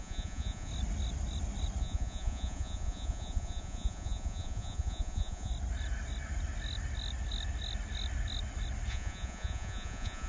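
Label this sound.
insects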